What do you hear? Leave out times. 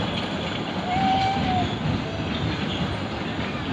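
A children's ride train rattles along its miniature track, wheels clicking over the rail joints, with a few brief squeals. It grows a little fainter as it moves away round the loop.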